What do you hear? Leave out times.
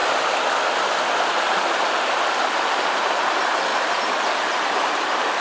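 Shallow creek water rushing over rocks: a steady wash of flowing water.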